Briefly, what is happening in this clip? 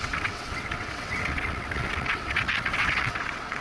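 Wind on the microphone over a steady machinery hum and low rumble on a cruise ship's open deck.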